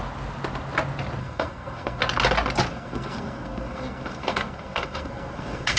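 Scattered light clicks and taps, irregular and a few per second at most, over a low steady hum.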